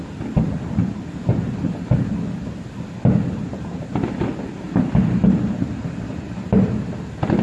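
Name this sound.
fireworks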